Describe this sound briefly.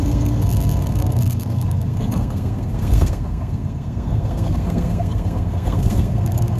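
Truck engine and road noise heard from inside the cab while driving in city traffic, the engine note rising and falling several times as the truck speeds up and eases off.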